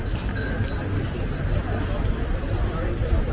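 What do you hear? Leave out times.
People's voices talking faintly over a steady low outdoor rumble.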